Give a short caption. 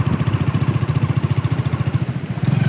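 Motorcycle engine running under way, its rapid firing pulse steady.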